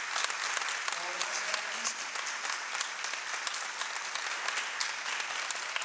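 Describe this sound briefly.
Theatre audience applauding.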